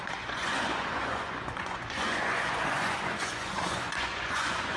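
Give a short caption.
Ice hockey skate blades scraping and carving across rink ice in surges through tight turns, with occasional sharp clicks of the stick blade on the puck.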